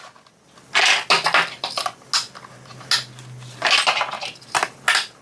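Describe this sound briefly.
A melamine chipboard panel is handled and a metal drilling jig is clamped onto it, with scattered clacks and knocks.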